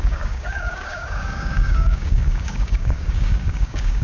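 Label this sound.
rooster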